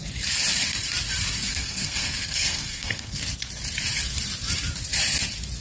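Dry sticks and leaf litter crackling and rustling as they are handled at a small campfire, with scattered sharp snaps and two louder rustling bursts, about half a second in and near the end.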